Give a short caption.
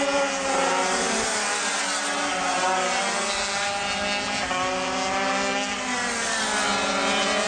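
Several racing pocket bikes' small two-stroke engines revving hard, the overlapping engine notes rising and falling in pitch as the bikes accelerate and ease off through the corners.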